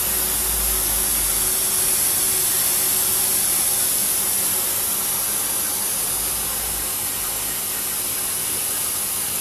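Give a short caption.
Terrarium misting system spraying through its nozzles.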